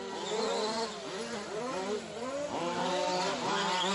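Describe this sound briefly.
Small two-stroke petrol engines of several 1/5-scale 4WD RC race trucks revving up and down, their pitch wavering with the throttle.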